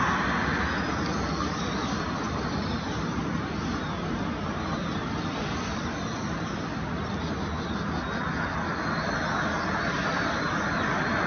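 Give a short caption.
Steady hum of distant traffic and city noise, with a few faint, high chirping calls.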